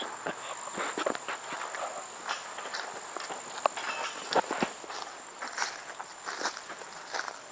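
Footsteps walking over grass and dry leaf litter: irregular soft crunches and rustles, a few sharper steps. A thin, steady high-pitched tone runs underneath.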